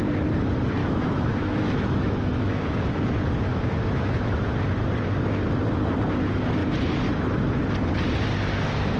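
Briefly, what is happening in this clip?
Honda CRF230F's single-cylinder four-stroke engine running while riding.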